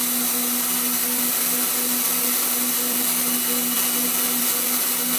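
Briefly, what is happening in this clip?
Waldown tool post grinder running at speed, its small wheel grinding inside the bore of a collet chuck turning in the lathe on a dry trial pass: a steady hum with a high hiss, unchanging throughout.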